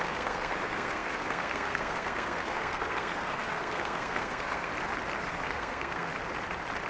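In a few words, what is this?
applause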